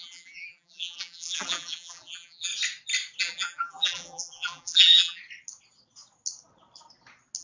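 Baby monkeys giving quick, high-pitched chirps and squeaks, a dense run of them through the middle, the loudest about four and a half seconds in.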